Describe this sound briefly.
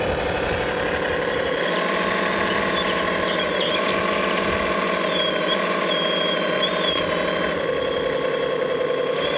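Steady whine of the electric motors and hydraulic pumps of scale RC construction machines.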